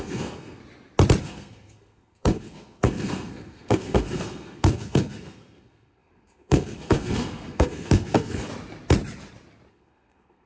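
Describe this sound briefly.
Consumer aerial fireworks shooting and bursting overhead.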